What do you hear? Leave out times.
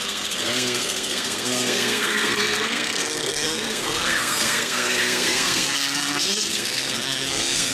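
Several small youth motocross bikes racing. Their engines rev up and down as they accelerate, shift and take the corners, and get louder as bikes pass close by.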